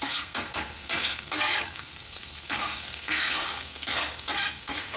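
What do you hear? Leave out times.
Long metal spatula scraping repeatedly across a hot steel Weber griddle top, pushing diced onions and crisped bits of rendered ribeye fat, with the food sizzling in the beef fat under the scrapes.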